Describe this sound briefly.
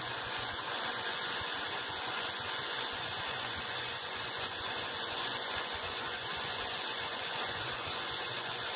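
A metal-cutting tool running steadily as it cuts circles out of steel plate, making a loud, even hiss with no break.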